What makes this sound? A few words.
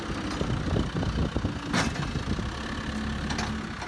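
backhoe loader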